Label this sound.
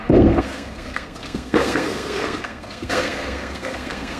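shredded paper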